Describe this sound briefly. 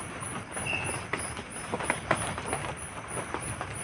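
Night insects calling.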